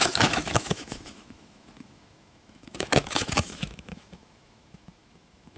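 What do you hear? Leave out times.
Clear plastic blister of a toy-car blister pack being torn and peeled off its cardboard backing card: crackly tearing and crinkling in several bursts.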